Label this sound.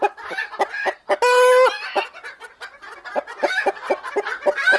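chicken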